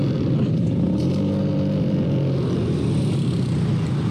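Vespa scooter engine revving under load as the rider tries to get it moving, its pitch rising about a second in and then holding high.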